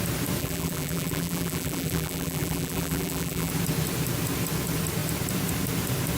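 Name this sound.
pocket watch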